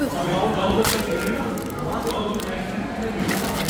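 Background murmur of voices with a single sharp click or knock about a second in, then a paper bag rustling and crackling near the end.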